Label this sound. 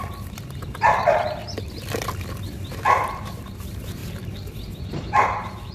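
wet mud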